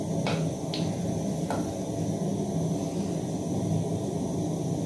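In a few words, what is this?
cooking pot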